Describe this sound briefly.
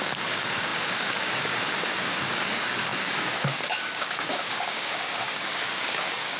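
Steady rain falling on the tent, an even hiss of drops, with a few light clinks and knocks of camping gear being handled.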